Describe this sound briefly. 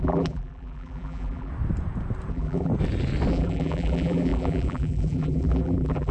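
Heavy wind buffeting on the microphone of a camera carried along on an electric unicycle being ridden at speed.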